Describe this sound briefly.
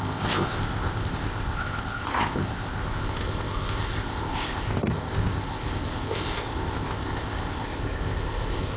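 Boat's Honda 30 hp four-stroke tiller outboard running steadily at trolling speed, with a few sharp knocks now and then.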